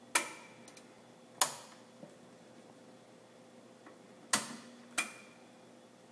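Toggle switches on a Schulmerich carillon control panel clicking: four sharp clicks, the last two close together about four and a half seconds in, over a faint steady hum.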